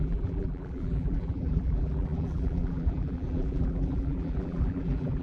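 Steady road noise inside a moving camper van, mostly low-pitched, from the tyres and engine at highway speed.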